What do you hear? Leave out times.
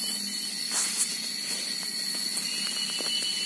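Steady, high-pitched insect drone with a hissing shimmer above it, typical of a tropical forest insect chorus.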